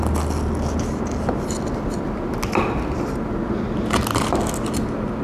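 Knife cutting into a baked phyllo pie's crisp, sugar-dusted top, with a sharp click about two and a half seconds in and a short run of light crackling crunches a little over a second later.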